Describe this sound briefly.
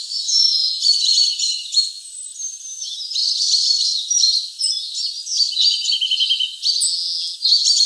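Many small birds chirping and twittering without a break.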